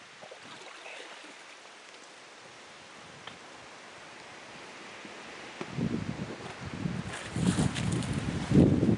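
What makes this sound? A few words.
wind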